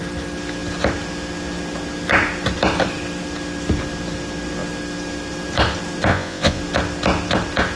Sound effects > Human sounds and actions
FOODCook onion chop two MPA FCS2
onion chop two
chop, onion, kitchen